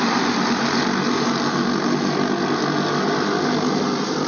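A pack of racing go-karts with four-stroke Briggs & Stratton Animal engines running at full throttle together, a loud, steady engine drone from the whole field at once.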